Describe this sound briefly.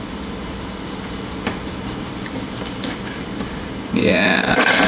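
A small knife cuts a sapodilla on a wooden table against quiet room tone, giving a few faint clicks.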